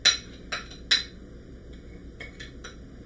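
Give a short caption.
Metal spoon clinking and scraping against a ceramic mixing bowl while chocolate cookie crumb crust mixture is scraped out into a pie plate: a run of sharp clinks.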